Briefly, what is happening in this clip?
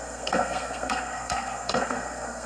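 Sharp knocks at uneven intervals, about eight of them, over a ringing sound that fades away.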